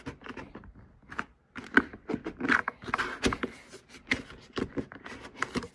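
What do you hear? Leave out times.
A plastic card scraping and clicking in the seam of a monitor's plastic back cover as the cover is pried and wiggled loose from its clip hooks.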